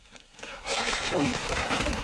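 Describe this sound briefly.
A person sliding down a steep dirt-and-gravel creek bank.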